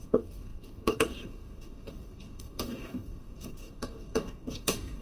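A metal utensil stirring a wet grated-potato mixture in a ceramic bowl: faint, irregular clicks and scrapes against the bowl.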